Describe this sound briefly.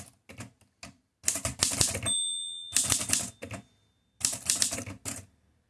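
Erika 5 Tab portable typewriter being typed on in word-length bursts of rapid key strikes, with short pauses between them.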